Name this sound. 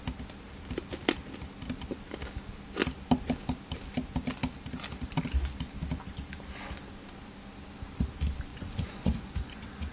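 tapping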